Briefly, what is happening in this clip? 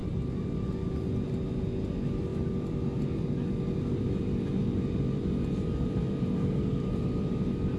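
Airbus A340-600's Rolls-Royce Trent 500 turbofans at takeoff thrust, heard from inside the cabin over the wing.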